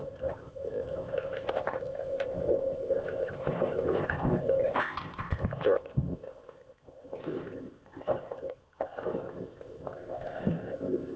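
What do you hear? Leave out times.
Muffled sloshing and gurgling of sea water heard through an underwater camera housing.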